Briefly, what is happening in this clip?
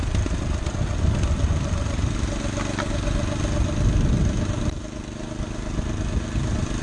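Small engine of a homemade motorized rail cart running steadily under way, with the rumble of the cart rolling along old rail.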